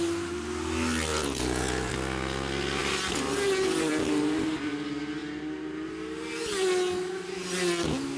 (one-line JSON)
{"title": "Scarborough, UK - motorcycle road racing 2017 ... 1000cc ...", "date": "2017-04-22 10:15:00", "description": "1000cc practice ... even numbers ... Bob Smith Spring Cup ... Olivers Mount ... Scarborough ... open lavalier mics clipped to sandwich box ...", "latitude": "54.27", "longitude": "-0.41", "altitude": "147", "timezone": "Europe/London"}